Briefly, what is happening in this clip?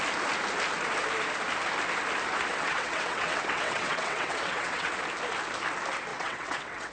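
Studio audience applauding and laughing.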